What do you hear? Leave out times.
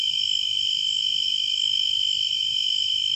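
A steady, high-pitched chorus of insects trilling, with several pitches layered together and no change in level.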